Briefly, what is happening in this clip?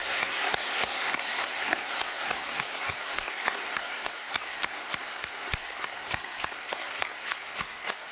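Audience applauding.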